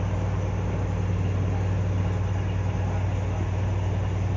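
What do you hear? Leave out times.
Fishing boat's engine running steadily, a constant low hum with no change in speed.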